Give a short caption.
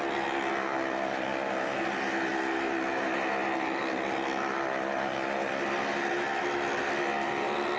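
Engines of several Maruti cars and a motorcycle running together at steady high revs as they circle the wall of a well of death: one continuous drone that holds its pitch.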